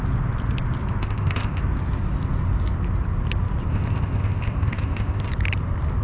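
Two cats chewing dry kibble close up: a scatter of sharp crunches and clicks over a steady low rumble.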